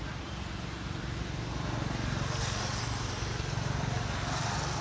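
Low engine rumble of a motor vehicle, growing louder about two seconds in and staying loud to the end.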